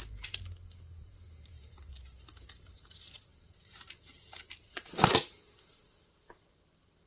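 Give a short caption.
Plastic sheeting and thin clear plastic cups crinkling and rustling in scattered bursts as lantana cuttings are handled, with short tearing sounds as a cutting's leaves are cut back to about half.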